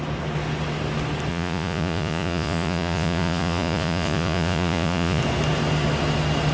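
Steady low machine hum over an even background noise, growing slightly louder, with a faint high whine joining about halfway through.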